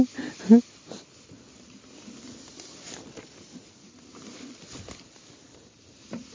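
Two short vocal calls from a rider in the first second, then a quiet stretch of faint hiss with a few light clicks; no engine running.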